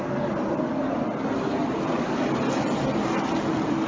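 A pack of stock cars racing on a dirt oval, their engines running hard as they pass; loud and steady throughout.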